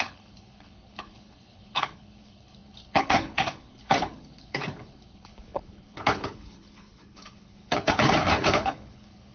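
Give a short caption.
Kitchen tongs clicking and scraping against an EaZy MealZ square non-stick aluminum grill pan as bacon strips are turned.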